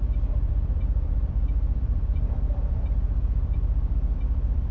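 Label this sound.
truck engine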